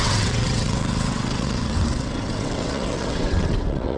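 Motorcycle engine passing close by, loudest at the start and fading away over the next two seconds or so.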